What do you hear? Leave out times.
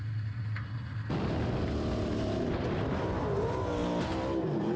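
360 sprint car's V8 engine running hard at racing speed on a dirt track, heard onboard.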